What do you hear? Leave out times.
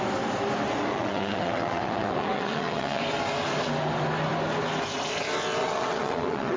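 A field of vintage modified race cars running at speed on an oval, several engines at once, rising and falling in pitch as the drivers lift and accelerate through the turns.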